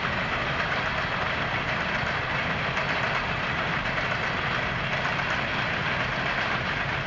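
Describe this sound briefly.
Coal train's hopper cars rolling past on the rails, a steady rumble of steel wheels on track.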